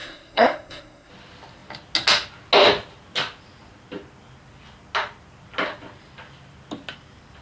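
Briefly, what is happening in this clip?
Small knocks and clicks of a terminal block being handled and held against the machine's cover panel.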